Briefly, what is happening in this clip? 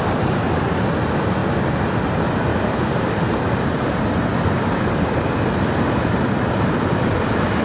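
Flash-flood torrent of muddy, debris-laden water rushing down a steep channel, a loud, steady rushing noise with no let-up.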